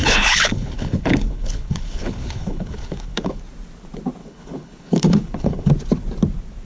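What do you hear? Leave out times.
Handling noise on a plastic kayak.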